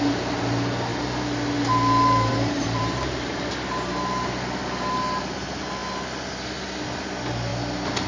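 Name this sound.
skid-steer loader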